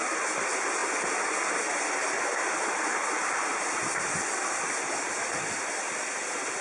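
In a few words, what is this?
rushing noise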